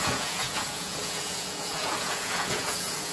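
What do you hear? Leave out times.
Vacuum cleaner running steadily as it sucks dust out of the tumble dryer's cabinet, with several sharp knocks and clatters along the way.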